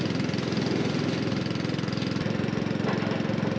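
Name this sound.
engine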